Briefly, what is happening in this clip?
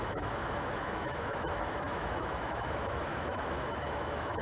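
Steady insect chorus, a high buzz with a regular chirp.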